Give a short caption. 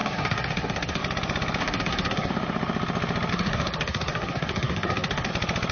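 Single-cylinder diesel engine of a two-wheel walking tractor running steadily under load, its lugged wheels churning through sticky mud while it pulls a trailer of rice sacks. The engine has a fast, even chugging beat.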